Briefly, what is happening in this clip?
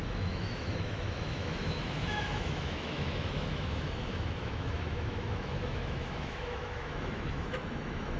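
Steady rushing rumble of wind and road noise on a bicycle-mounted action camera while riding, mixed with city traffic as a coach bus passes close alongside.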